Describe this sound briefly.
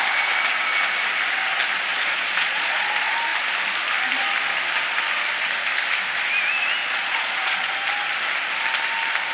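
A theatre audience applauding after a ballet pas de deux, with a few voices calling out over the clapping. The applause holds steady.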